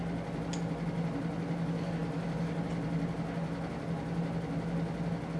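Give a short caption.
A steady low hum with a soft hiss, in a small room.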